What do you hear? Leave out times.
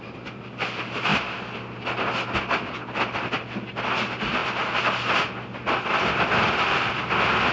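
Sand pouring from a paper sack through a cut opening into an old steel hot water tank: a couple of sharp knocks.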